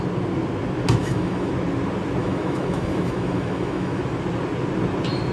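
Steady low hum of a fan, with two light clinks, one about a second in and one near the end.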